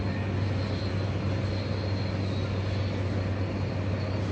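A steady low droning hum with an even hiss behind it, unchanging throughout.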